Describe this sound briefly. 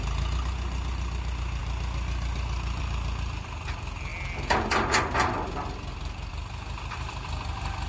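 Heavy diesel engines of the recovery machines running while a hydra crane lifts the overturned dump truck upright.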